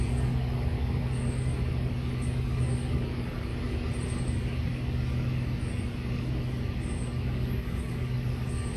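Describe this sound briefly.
Steady low machine hum throughout.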